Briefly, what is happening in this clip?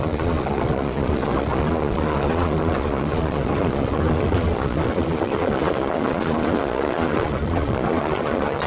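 Wooden bridge planks clattering and knocking under a KTM 390 Adventure motorcycle as it rides across, a dense run of rattles and clicks.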